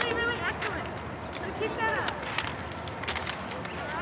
Shaler Ave, Glendale, NY, USA - Roller Derby Training Exercises
A roller derby team performs a set of exercises that consist of sudden skating stops.
United States, 27 March 2022, ~13:00